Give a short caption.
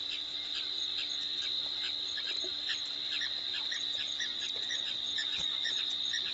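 Night chorus of insects.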